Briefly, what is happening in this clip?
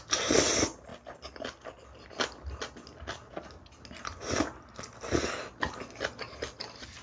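Close-up eating sounds of spicy mixed noodles: several loud, sudden slurps of noodles, with wet chewing and smacking mouth sounds between them.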